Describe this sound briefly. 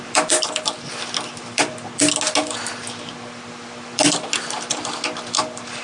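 Snap ring pliers working a steel snap ring off the bearing on a 47RE/48RE transmission's overdrive section: scattered sharp metal clicks and ticks.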